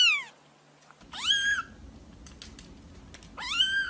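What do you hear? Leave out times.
Kittens meowing over and over: short, high calls that rise and fall in pitch, often two or three in quick succession, with brief pauses between.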